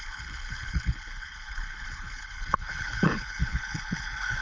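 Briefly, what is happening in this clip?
Boat engine heard underwater.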